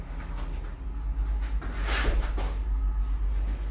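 Bare feet scuffing and a knee landing on foam puzzle mats during a jiu-jitsu single-leg drill, with gi fabric rustling. The loudest is a brushing burst about two seconds in, over a steady low hum.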